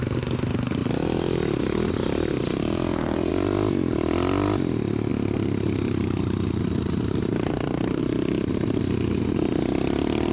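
Motor vehicle running under way: a steady low engine rumble whose tone wavers up and down, with clattering and scraping mixed in. It starts abruptly.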